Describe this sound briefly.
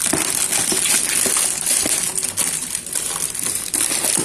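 Black plastic parcel wrapping and packing tape crinkling and rustling as a parcel is cut open with scissors and the wrapping is torn off a cardboard shoe box. The crackles are irregular.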